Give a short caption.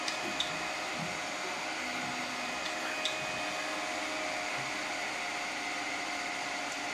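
3D printer running a print: a steady fan hum with the whining tones of the stepper motors as the print head moves, some tones switching on and off with the moves.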